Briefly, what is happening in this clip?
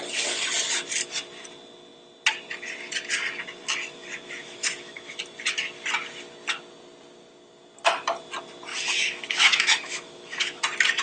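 Eggs set one by one into a glass saucepan of water, knocking and clinking against the glass and against each other at irregular moments. Between the clinks comes the rustle of a pulp egg carton being handled, over a faint steady hum.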